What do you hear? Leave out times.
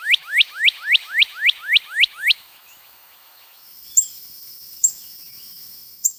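Northern cardinal singing two songs.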